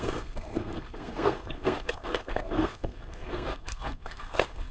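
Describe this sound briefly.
Biting and chewing a piece of ice topped with passion fruit pulp: an irregular run of sharp crunches and cracks as the ice breaks between the teeth.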